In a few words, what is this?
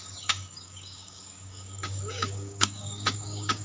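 woodworking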